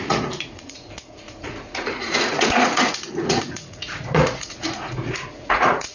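Mustard seeds popping and crackling in hot coconut oil: a scatter of irregular sharp pops, with a couple of louder ones past the middle.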